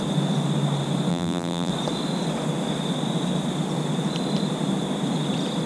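Steady insect chorus: a continuous high-pitched trill over a low, even background hum and hiss, with a few faint ticks about four seconds in.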